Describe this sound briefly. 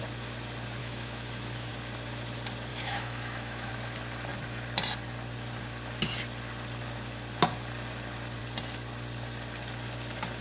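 Yardlong beans and pork belly sizzling in a nonstick wok over a steady low hum.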